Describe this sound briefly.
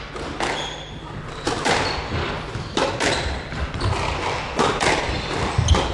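Squash rally: the ball cracking off rackets and smacking into the walls in an irregular run of sharp hits, with short squeaks of shoes on the court floor.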